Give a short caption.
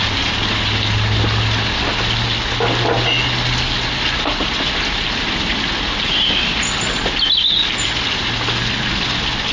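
Short, high chirps of small garden birds in three brief clusters, over a steady outdoor hiss and a faint low hum.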